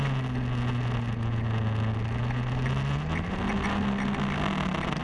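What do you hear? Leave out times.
Snowmobile engine running continuously, its pitch rising and falling as the throttle is worked.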